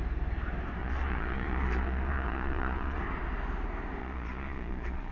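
Two Bell Boeing V-22 Osprey tiltrotor aircraft flying past, their twin proprotors giving a steady, rapid low beat under a rushing engine noise.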